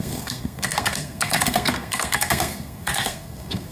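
Typing on a computer keyboard: a few scattered key clicks, then dense runs of rapid keystrokes, a short pause, and another brief flurry near the end.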